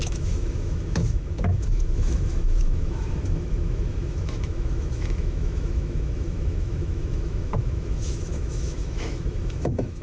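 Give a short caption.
Steady low rumbling background noise.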